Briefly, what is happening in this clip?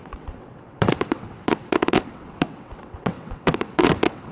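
Aerial firework shells bursting with sharp bangs.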